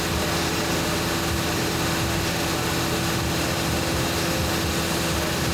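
Steady mechanical hum with one constant tone: the background noise of a workshop, with no distinct knocks or tool sounds.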